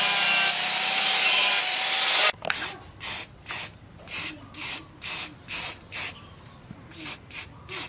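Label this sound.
angle grinder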